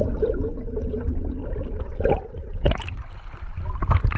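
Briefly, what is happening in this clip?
Muffled rush and gurgle of water heard underwater as the camera is pulled along beside a sailboat's hull under sail.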